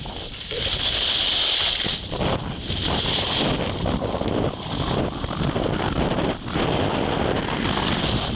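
Wind rushing over the microphone of a skier's body-worn camera, mixed with skis scraping and carving on packed snow during a fast downhill run. The hiss swells and fades in waves.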